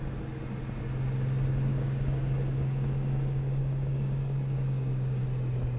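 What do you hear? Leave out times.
Touring motorcycle's engine running steadily under way on an uphill climb, with a low rush of wind on the microphone.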